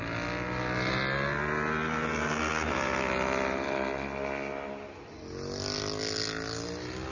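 Racing motorcycle engine at high revs as it passes, the pitch climbing as it accelerates. It drops off briefly about five seconds in, then revs up again.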